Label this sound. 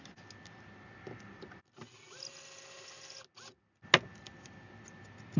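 drill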